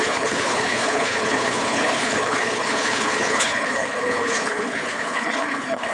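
Metal lathe running at medium speed with a carbide tool facing a solid lead billet, a steady mechanical hum of the drive with the soft cut. About four seconds in a tone drops in pitch and the sound eases slightly.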